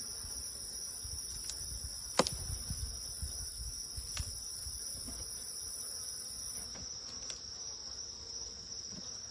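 A chorus of night insects trilling steadily in two high pitches; the higher one stops about six and a half seconds in. A few sharp clicks sound over it, the clearest about two and a half seconds in, with a low rumble underneath.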